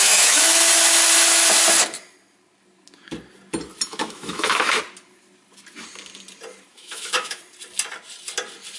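Cordless drill-driver running steadily for about two seconds, backing out a screw that holds the metal support bracket to the ECU's steel case. A shorter noisy burst follows about three and a half seconds in, then small clicks of the loose screws and metal parts being handled.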